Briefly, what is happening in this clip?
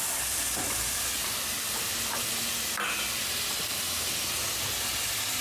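Fish frying in hot oil in a kadai on a gas stove: a steady sizzle.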